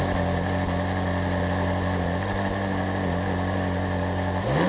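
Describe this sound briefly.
Ferrari 458's naturally aspirated V8 starting up just after its new spark plugs were fitted: it catches with a short flare and settles into a steady idle.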